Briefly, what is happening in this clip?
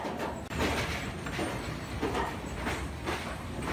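Sawmill log-handling machinery running.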